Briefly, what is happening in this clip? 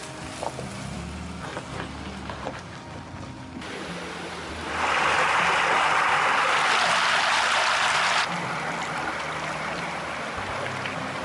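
Stream water rushing over rocks.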